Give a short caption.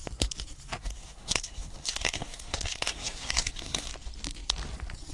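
Hands crushing and crumbling soft gym chalk, loose powder and reformed chalk pieces, a continuous dry crunching and crackling with many sharp snaps.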